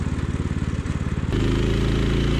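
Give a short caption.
Petrol engine of a portable bandsaw sawmill running steadily as the band blade cuts through a log.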